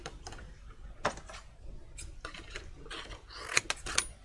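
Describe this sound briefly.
Handling sounds of a die-cutting setup: cardstock rustling and scattered light clicks and taps as a thin metal die is placed on card and the cutting plates are shifted.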